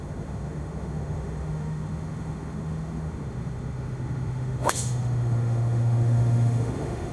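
Golf club striking a ball in a full swing: one sharp crack about four and a half seconds in. A steady low hum runs underneath and swells for a few seconds around the strike.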